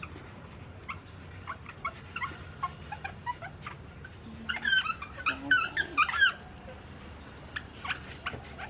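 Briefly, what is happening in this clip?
A pad rubbed by hand over a plastic car headlight lens, making irregular bursts of short, high, gliding squeaks.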